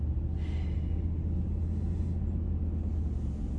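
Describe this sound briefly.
Road noise inside a moving vehicle: a steady low rumble of engine and tyres.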